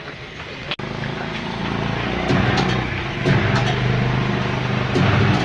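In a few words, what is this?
tyre changer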